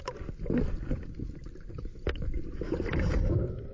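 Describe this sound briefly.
Water gurgling and moving around an underwater camera.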